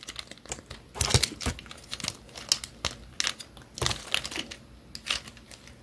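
Plastic parts of a Transformers Studio Series Voyager Class Optimus Prime action figure clicking and rattling as they are handled and pushed into place during transformation: faint, irregular small clicks and taps.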